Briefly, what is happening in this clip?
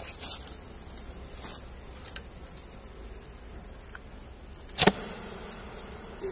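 Honeybees buzzing steadily around a log hive, with light clicking and rustling as the wire binding the hive is untied.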